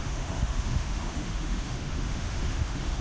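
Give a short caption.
Wind buffeting the microphone: an uneven low rumble with a steady rushing hiss above it.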